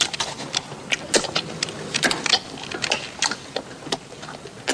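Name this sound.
pen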